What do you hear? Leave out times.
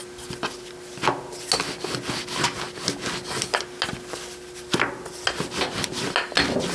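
Soft paratha dough being stretched, folded and patted on a countertop, with light taps and rubbing. After a short pause, the paratha starts sizzling in a hot cast-iron pan while oil is spooned over it.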